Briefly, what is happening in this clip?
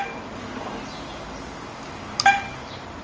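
Tradetec TR141-C touchscreen car head unit giving its short key-press beep with each tap on the screen, about ten identical high beeps at irregular intervals.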